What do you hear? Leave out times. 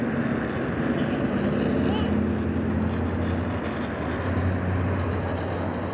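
Fire truck engine running steadily under load to drive the pump feeding an aerial ladder's water stream: a constant loud rush.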